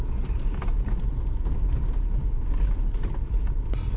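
In-cabin noise of a Mahindra Scorpio 4WD driving over a rough, rocky gravel road: a loud, steady low rumble with knocks and rattles here and there as it bumps over stones, a sharp knock about four seconds in.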